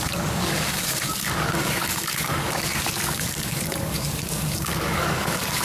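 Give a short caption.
Hands sloshing and squeezing gritty red dirt and crumbling dry clay chunks in a basin of muddy water: irregular wet splashing and trickling, with sharp gritty crackles as the lumps break apart.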